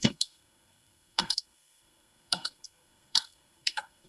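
Slow, uneven keystrokes on a computer keyboard as a word is typed: short clicks in small groups about a second apart, with silence between them.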